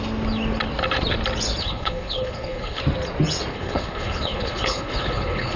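Small garden birds at a feeder calling in short, scattered chirps, with a few sharp taps.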